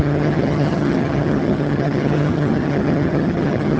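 Steady wind rush over the microphone mixed with engine and tyre noise from a vehicle driving down a road.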